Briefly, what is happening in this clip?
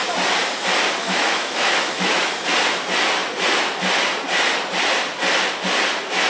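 JNR 8620-class steam locomotive hissing steam.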